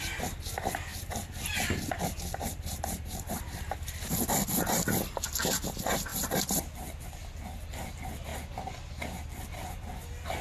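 Dried red chillies being crushed on a sil-batta, the flat grinding stone rubbed with a rocking stone pestle: a quick run of stone-on-stone scraping and knocking strokes, loudest for a couple of seconds around the middle, then softer.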